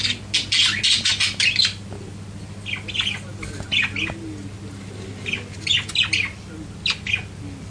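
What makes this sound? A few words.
budgerigar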